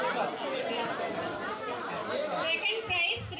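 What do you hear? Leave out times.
Many people chattering at once in a large hall, with no single voice standing out.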